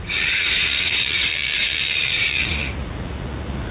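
A woman's long in-breath close to the microphone, a soft breathy hiss lasting about two and a half seconds and fading away, taken as the inhale of a guided breathing exercise.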